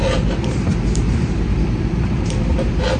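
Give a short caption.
Rotary cutter blade rolling through folded swim fabric onto a cutting mat, in a series of short cutting strokes.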